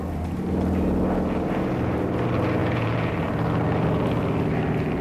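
Propeller aircraft engine droning steadily, swelling about a second in and then holding.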